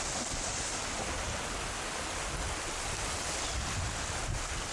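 Small waves washing in and breaking in the shallow surf, a steady hiss of moving water, with a soft low thump about four and a half seconds in.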